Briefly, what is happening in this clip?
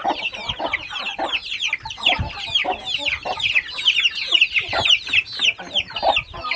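A brood of about twenty young chicks peeping nonstop, fast high falling chirps overlapping one another, with a hen's lower clucks mixed in.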